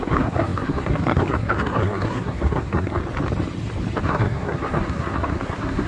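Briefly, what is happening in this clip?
Passenger train coaches running past at speed close by: a steady rumble of wheels on rail with a rapid, irregular clatter over rail joints, and a rush of air.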